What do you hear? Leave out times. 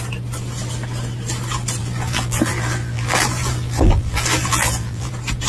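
Wired fabric ribbon rustling and crinkling in scattered short bursts as bow loops are twisted and fluffed by hand, over a faint steady low hum.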